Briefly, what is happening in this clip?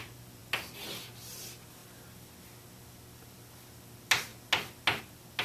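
Chalk writing on a blackboard.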